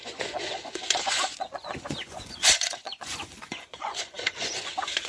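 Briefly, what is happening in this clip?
Mixed backyard flock of hens and roosters clucking, many short falling clucks overlapping, while grain feed is thrown and scatters onto the dirt among them.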